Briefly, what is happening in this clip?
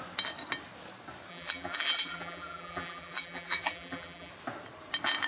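Small metal engine parts and tools clinking and rattling.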